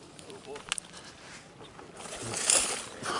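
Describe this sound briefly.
Electric unicycle riding down a dirt trail.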